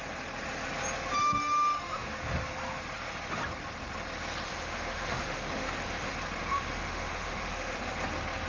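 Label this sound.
garbage truck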